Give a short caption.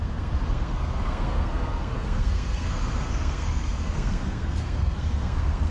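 Street traffic: a steady, low rumble of passing vehicles, with voices in the background.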